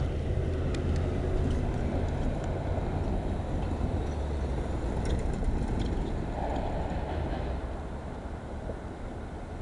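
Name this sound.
train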